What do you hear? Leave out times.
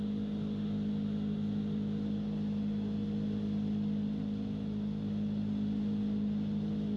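Vertical wind tunnel running: the fans drive a loud, steady rush of air with a constant low hum underneath.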